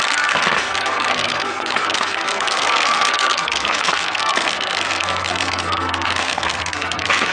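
Fireworks display: a dense, continuous crackling of crackling stars and comets, with a few louder bangs, about a second in, near the middle and near the end.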